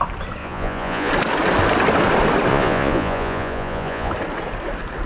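Seawater washing in among shoreline boulders: a rushing hiss that swells about a second in, is loudest in the middle, and fades toward the end.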